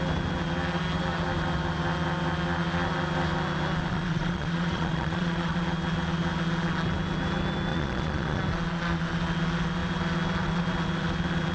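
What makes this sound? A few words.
quadcopter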